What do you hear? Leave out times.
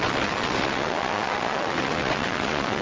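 Multiplex Solius RC electric glider's motor and propeller running, heard from the plane's own camera as a steady rushing noise mixed with wind over the microphone.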